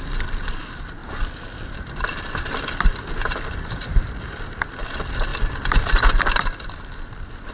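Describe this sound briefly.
Mountain bike riding fast down a rough dirt trail.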